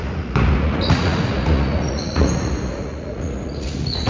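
Basketball bouncing on a hardwood gym floor: a few separate thuds at uneven intervals, the strongest near the end. Short high squeaks of sneakers on the court come and go over it.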